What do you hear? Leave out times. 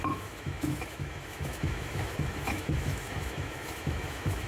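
Pestle pounding and mashing boiled potatoes in a stone mortar.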